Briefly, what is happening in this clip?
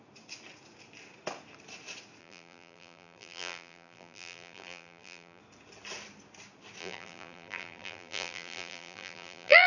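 Feet scuffing and crunching over dry fallen leaves, with scattered short clicks and crackles.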